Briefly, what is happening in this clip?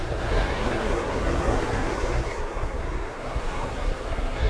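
Ocean surf breaking and washing up the beach in swells, with wind buffeting the microphone as a steady low rumble.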